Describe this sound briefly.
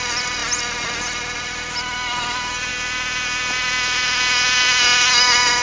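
Lawn mower motor heard in fast-forward, its running sound raised into a high, steady buzz.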